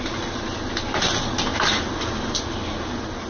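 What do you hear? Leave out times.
White-eyed conure bathing.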